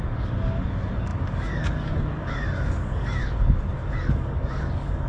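A bird calling repeatedly, about five short calls in a row, over a low steady rumble of wind on the microphone.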